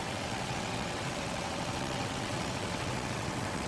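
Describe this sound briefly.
An engine running steadily at idle, with no revving or change in speed.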